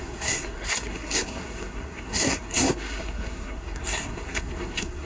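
Close-up slurping and chewing of dressed wakame seaweed: strips sucked in off chopsticks in several short, sharp slurps, the loudest two about two seconds in, with wet chewing between them.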